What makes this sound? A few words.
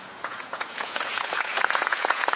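applause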